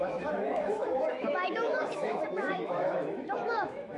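Overlapping chatter: several people talking at once in a room.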